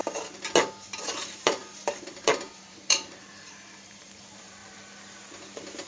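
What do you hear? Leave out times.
A metal spoon scrapes and clinks against an aluminium pot as a ground masala paste is stirred and roasted in hot oil, over a low sizzle.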